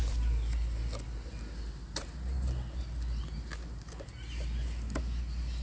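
Small knife prying and cutting into stingless-bee brood and wood inside an opened log hive, giving a few scattered sharp clicks and crackles over a steady low rumble.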